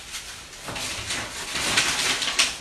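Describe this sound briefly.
Handling noise from paint supplies being picked up and moved about: a series of short rustles and light knocks.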